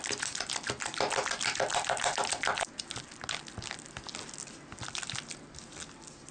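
Cheesecake batter being mixed by hand in a bowl. There are fast, rhythmic scraping strokes that stop about two and a half seconds in, followed by softer, occasional scrapes.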